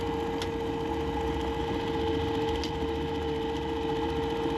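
Juki 761 industrial buttonholing machine running at a steady pitch while sewing a buttonhole, with a few faint ticks from the mechanism.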